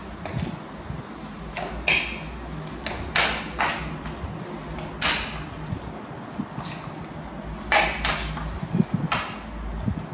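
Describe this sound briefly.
Metal spoon scraping and clinking against a ceramic bowl while a wet mixture of shredded potato and raw pork is stirred, about a dozen sharp strokes at uneven intervals.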